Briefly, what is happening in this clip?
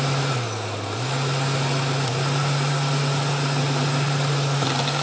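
Countertop blender running on a fruit smoothie.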